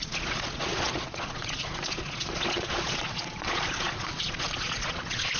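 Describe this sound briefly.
A hand rubbing and turning wet pieces of raw jackfruit on a leaf: a wet, squishy rustling full of small clicks.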